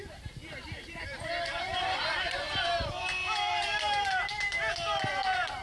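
Muay Thai fight crowd shouting and yelling, swelling sharply about one and a half seconds in as a fighter is knocked down, with a string of sharp smacks mixed in.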